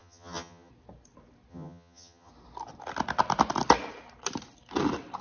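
Crunching of a freeze-dried caramel apple lollipop as it is bitten, a fast run of crisp crackles starting about halfway through, after a few light clicks.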